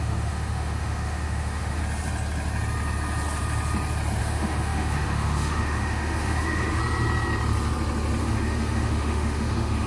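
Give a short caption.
Motor grader's diesel engine running steadily at low speed.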